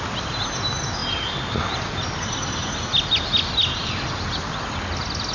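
Outdoor ambience of steady background hiss with small birds chirping now and then: short high chirps, a few in the middle and more near the end, along with a fast high trill over the last second or so.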